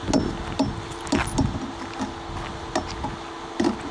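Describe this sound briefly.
Handling noise: a scattered series of sharp clicks and clacks.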